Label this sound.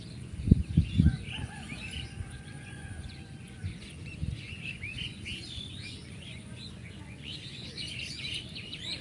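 bird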